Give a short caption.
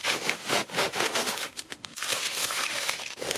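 Blue painter's tape being peeled off camper siding and crumpled into a ball by hand: a dense, irregular crinkling and crackling.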